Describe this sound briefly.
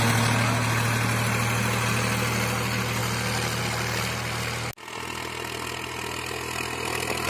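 Swaraj 960 FE tractor's diesel engine running steadily under load while it pulls a harrow.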